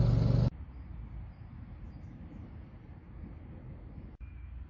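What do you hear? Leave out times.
A motor vehicle engine running steadily, its pitch rising and falling briefly several times as if revved.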